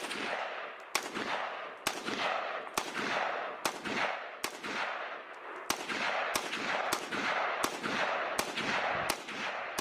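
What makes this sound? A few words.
rifle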